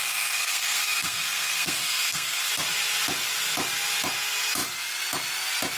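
G-Force BJ-350 jigsaw running steadily with no blade fitted and its switch locked on. A golf club strikes its housing about twice a second, beginning a little over half a second in and coming faster near the end.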